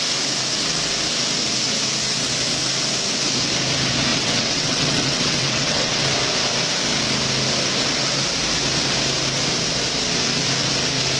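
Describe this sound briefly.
Small petrol engine of a power trowel running steadily, its rotating blades floating a fresh cement screed floor: an even machine hum under a steady hiss.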